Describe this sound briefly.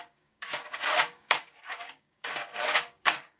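Tech Deck fingerboard ridden back and forth on a plastic ramp: about six short runs of its small wheels rolling and scraping, each starting with a sharp clack as the board lands or strikes the ramp.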